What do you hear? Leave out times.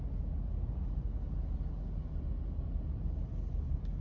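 Steady low road rumble heard inside a car's cabin, with tyre noise from the wet freeway pavement.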